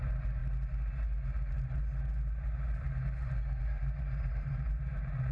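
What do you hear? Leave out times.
Sand rail (dune buggy) engine running steadily while the buggy drives along, a loud, mostly low-pitched sound with no pauses.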